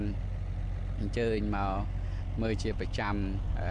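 A loader's engine running steadily as a low drone beneath a man's speech, which comes in three short phrases.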